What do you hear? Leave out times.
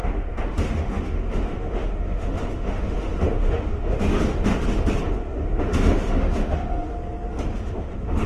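Konan Railway 7000-series (ex-Tokyu 7000) electric railcar running, with the steady rumble of the car and repeated clicks of its wheels over rail joints.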